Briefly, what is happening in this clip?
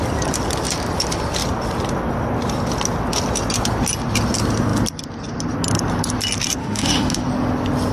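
Metal climbing gear clinking and jangling as protection is placed in a crack and a sling is clipped.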